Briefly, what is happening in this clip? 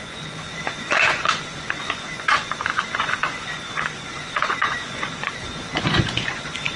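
Irregular plastic clicks and taps as the case halves of a Makita 18 V lithium-ion battery are pressed together and its latch is fitted and worked.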